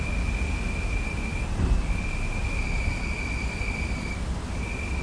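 Crickets in a tree trilling in long, steady high-pitched trills, each a second or two long with brief breaks between them, over a low background rumble.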